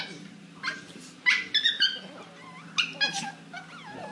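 Dogs fighting, one giving short, sharp, high-pitched yelps and squeals, about six of them in quick bursts.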